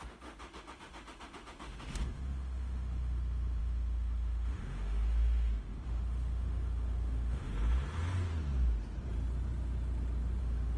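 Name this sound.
diesel engine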